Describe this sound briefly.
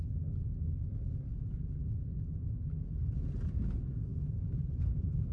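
Low, steady rumble of a car driving along a road.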